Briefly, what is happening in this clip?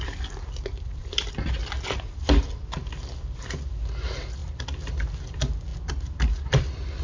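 Hands kneading, stretching and pressing glossy clear slime mixed with small beads, giving many irregular sticky clicks and crackling pops.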